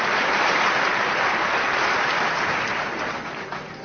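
Large audience applauding steadily, the applause dying away over the last second or so.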